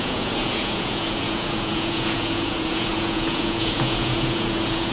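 Steady hiss of heavy rain, with a faint steady hum underneath.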